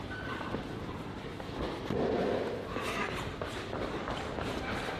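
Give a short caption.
Heavy strongman implements, a sandbag and a steel beer keg, being gripped, lifted and set down on a concrete floor, with about half a dozen sharp thuds spread through, in a large echoing warehouse. Shouted voices come and go over it.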